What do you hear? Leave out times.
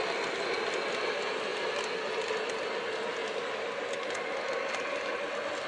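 O-scale model train cars rolling along three-rail track.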